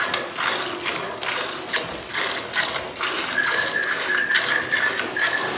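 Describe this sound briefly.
Cow being milked by hand into a steel pail partly full of milk.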